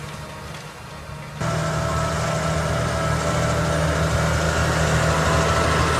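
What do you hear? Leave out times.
Case IH tractor's diesel engine running steadily under load while pulling a seven-furrow plough through the soil.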